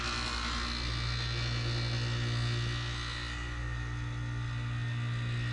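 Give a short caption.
Outdoor air conditioner condenser unit powered up after a contactor replacement.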